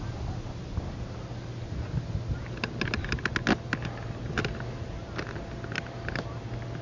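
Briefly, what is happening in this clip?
Empty metal hex (trap) bar clicking and rattling in irregular clusters of sharp clinks as it is lifted and lowered, over a steady low hum.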